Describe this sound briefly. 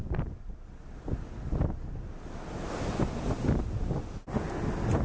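Wind gusting on the microphone over the wash of the open sea, the noise rising and falling.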